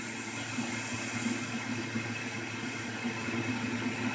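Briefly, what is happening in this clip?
Boat blower in a homemade cooler air conditioner running steadily: a continuous motor hum with a rush of moving air.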